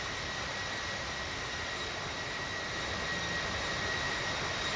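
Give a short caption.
Jet engine noise from a Boeing 737-700's CFM56-7B turbofans: a steady rushing roar with a steady high whine over it, holding level with no spool-up or spool-down.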